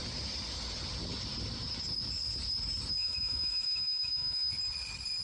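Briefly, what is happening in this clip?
SKM EN57-family electric multiple unit passing close by.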